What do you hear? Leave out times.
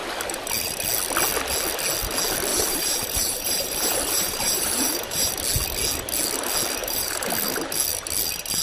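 Sea water washing against the rocks of a stone seawall, surging and ebbing in several swells.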